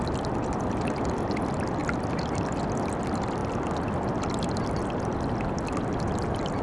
Whitby, UK - waterfall ette ...
Water running over small ledge into rock pool ... under Whitby East Cliffs ... open lavalier mics on mini tripod ... bird calls from ... herring gull ... fulmar ...
26 June 2014, 10:25